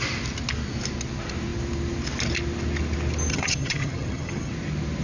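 A metal prying tool clicking and scraping against an ignition coil and its rubber seal as the coil is worked loose from the spark plug well. There are a handful of sharp clinks, over a steady low hum.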